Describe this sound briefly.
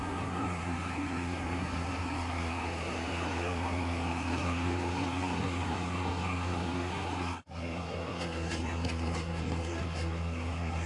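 JCB JS215 tracked excavator's diesel engine running steadily with a deep hum.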